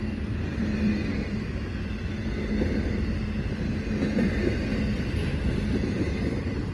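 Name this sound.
diesel locomotive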